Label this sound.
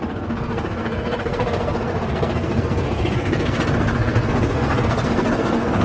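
steam train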